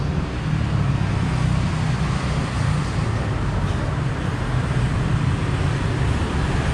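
Steady drone of a motor vehicle engine running, over a haze of road traffic noise.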